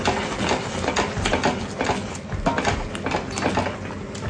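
A wooden spatula stirring and mashing thick pav bhaji masala in a stainless steel pot, with irregular soft scrapes and taps against the pot.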